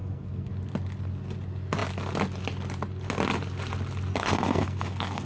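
Bubble wrap around a motorcycle fairing being handled by hand, crinkling and crackling in irregular bursts that start about one and a half seconds in and are loudest near the end, over a steady low hum.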